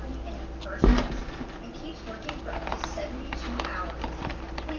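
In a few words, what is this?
pouring liquid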